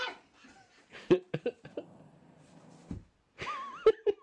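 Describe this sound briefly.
Pug puppy giving small, high yapping barks in play, in three short bursts.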